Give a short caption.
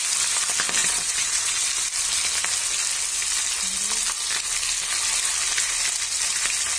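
Marinated tilapia pieces frying in hot coconut oil: a steady sizzling hiss with small scattered pops that slowly grows quieter.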